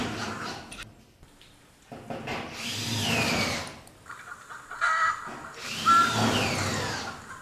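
Cordless drill driving screws through metal roofing panel into a wooden frame, three runs, the motor's whine falling in pitch as each screw bites and seats.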